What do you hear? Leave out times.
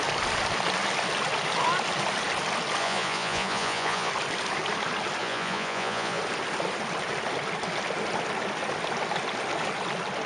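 Fast-flowing stream rushing over rocks: a steady, even splashing and rushing of water that starts abruptly after a brief moment of silence.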